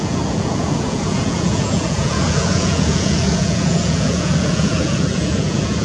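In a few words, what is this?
road traffic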